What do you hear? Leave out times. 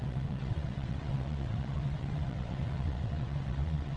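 Steady low rumble heard from inside a car's cabin, with no breaks or changes.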